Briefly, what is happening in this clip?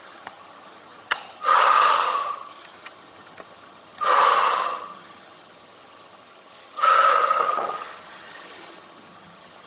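A woman breathing out hard in time with her push-ups.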